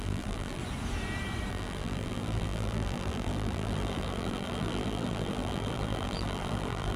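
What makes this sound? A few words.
jet engine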